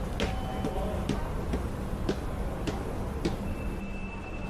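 Pendulum clock ticking in a quiet room, with a steady low hum under it.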